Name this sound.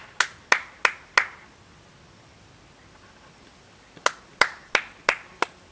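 clicks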